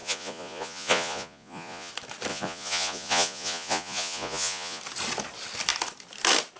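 Polystyrene packaging and bubble-wrapped model train coaches being handled as the lid comes off: irregular crinkling, rustling and scraping, sparse at first and denser from about a third of the way in.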